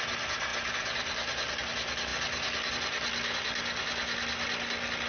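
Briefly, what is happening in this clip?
Portable cylinder boring bar running steadily, its motor humming as the cutter bores a cylinder of a 327 small-block Chevy block 0.060 in oversize, renewing the cylinder wall.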